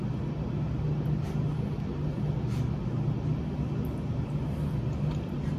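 Steady low background hum, with a few faint clicks of a fork in a plastic sauce cup and quiet chewing as a dumpling dipped in spicy mayo is eaten.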